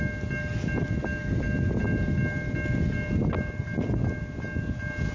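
Air horn of an approaching diesel freight locomotive sounding a long, steady chord of several notes that breaks off briefly near the end, over a low rumble of wind on the microphone.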